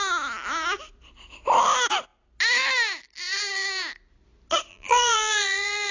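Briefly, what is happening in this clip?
A baby crying in a string of separate wails with short pauses between them.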